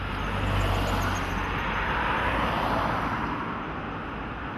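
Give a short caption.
Street traffic: two cars pass one after the other, each swelling up and fading away over a steady low rumble.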